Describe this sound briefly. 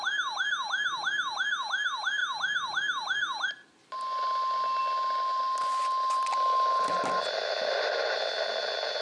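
Weather radio receiving an Emergency Alert System Severe Thunderstorm Warning. It plays three short bursts of buzzing SAME data-header tones.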